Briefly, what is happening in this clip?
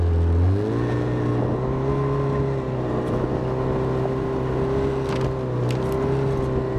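Yamaha snowmobile engine running under way, heard from the rider's seat.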